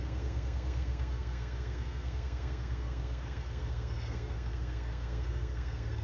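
ProCharger-supercharged Dodge Charger SRT HEMI V8 idling steadily in gear while the car creeps along at walking pace, heard from inside the cabin as an even, rapidly pulsing low rumble.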